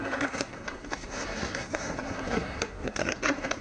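Dashcam wiring cables pulled back through a motorcycle's front fairing: continuous scraping and rustling with small clicks as the wires and connectors rub past the plastic panels.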